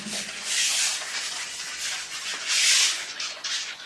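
Handheld whiteboard eraser rubbing across a whiteboard: a run of soft hissing swishes, one stroke after another.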